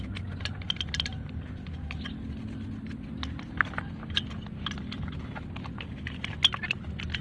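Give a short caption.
Scattered light metallic clicks and clinks of a wrench and loose parts being handled while a brush cutter's two-stroke engine is taken apart, over a steady low hum.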